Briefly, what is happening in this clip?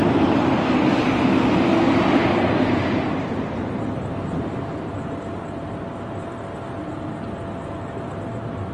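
A train passing.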